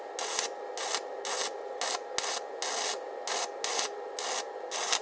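Flux-core wire welding arc from a Keygree Flux-155 inverter welder in gasless MIG mode, crackling and sputtering in bursts about three times a second as the wire feeds into thicker steel plate.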